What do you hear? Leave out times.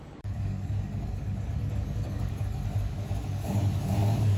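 A 1963½ Ford Galaxie's engine running steadily at idle, with its carburetor float freshly adjusted down.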